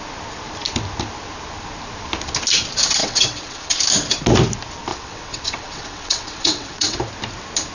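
A cat's claws catching and scraping on a window insect screen as it climbs the mesh, making a string of clicks and rattles, with one heavier thump about halfway through.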